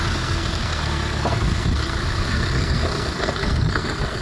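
Land Rover Discovery's engine running at low revs as the 4x4 creeps over rough ground, a steady low hum that eases a little after the first couple of seconds.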